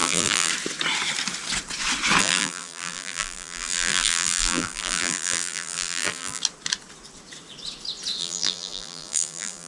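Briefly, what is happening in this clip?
Rustling and crinkling of a hiking backpack being handled and put on, with scuffs of boots on rock and a few sharp clicks.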